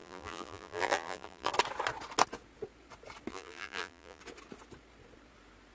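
Small cardboard box being opened by hand and its contents taken out: a run of rustles, scrapes and light taps of cardboard and paper, loudest about one and a half seconds in, dying away near the end.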